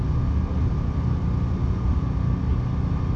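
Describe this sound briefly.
Car engine running steadily with a low, even rumble and a faint steady whine above it.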